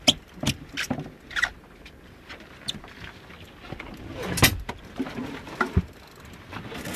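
A string of irregular sharp clicks and knocks, the loudest about four and a half seconds in, over a faint steady background.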